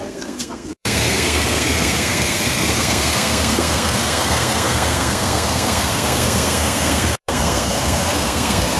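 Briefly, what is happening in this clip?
Creek water rushing over rock rapids in a narrow channel.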